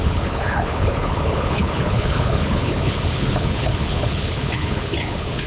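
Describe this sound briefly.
Seafood steaming and sizzling in a giant wok over a gas jet burner, a steady dense hiss throughout. A long metal ladle stirs and scrapes against the wok.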